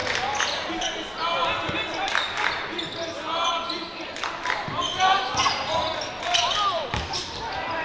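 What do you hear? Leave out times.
Live court sound of a basketball game.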